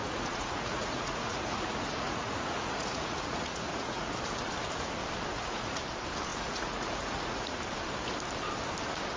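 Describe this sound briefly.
Heavy monsoon downpour: steady rain falling on trees and flooded ground, with many small sharp drop ticks.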